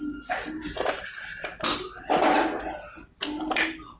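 Handling clicks and rattles from a gel blaster shotgun's adjustable, length-changing stock: two sharp clicks about two seconds apart, with softer scraping and knocking between.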